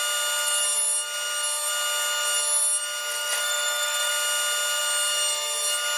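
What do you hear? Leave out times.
Table saw with a stacked dado blade running with a steady whine of several pitches while cutting a wide notch in a board.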